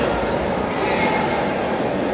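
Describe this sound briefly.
Table tennis balls clicking against bats and the table during rallies: a string of short, sharp, light taps at irregular intervals, over a steady murmur of many voices in the hall.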